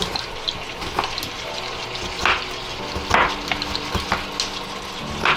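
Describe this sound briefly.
Kitchen knife chopping an onion on a cutting board.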